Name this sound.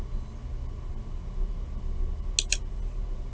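computer mouse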